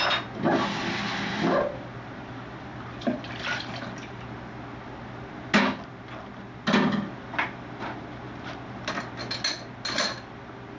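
Kitchen counter clatter: water poured briefly into a plastic bowl about half a second in, amid scattered clicks and knocks of containers and utensils, with two louder knocks about five and a half and six and a half seconds in.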